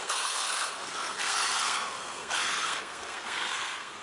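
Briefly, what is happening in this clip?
LNER K1 class steam locomotive pulling away with a loud, steady hiss of steam venting low at its cylinders.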